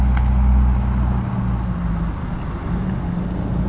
railway station Zizkov - vehicle moving containers around
23 June 2011, 12:35